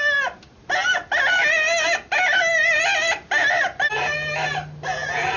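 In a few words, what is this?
chicken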